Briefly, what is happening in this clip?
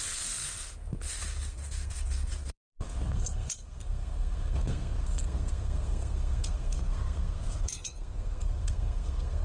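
Light metal clinks and scrapes scattered over a low steady hum.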